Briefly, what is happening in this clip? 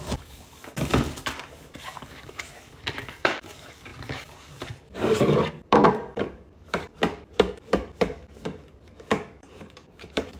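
Drinks being packed away by hand.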